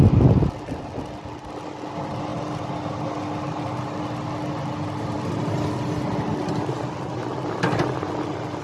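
Electric oven's fan running with a steady hum and a faint steady tone. A loud low bump at the start, and a short metallic clatter about eight seconds in as the baking tray is pushed onto the oven rack.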